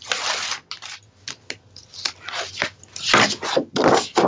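Paper release backing being peeled off strips of double-sided tape, a series of short irregular rasps and crackles with the paper rustling, the loudest about three seconds in.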